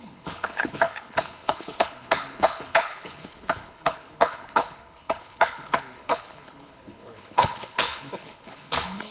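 Hatchet chopping into an upright wooden plank: quick, sharp strikes about three a second, in runs with short pauses between them.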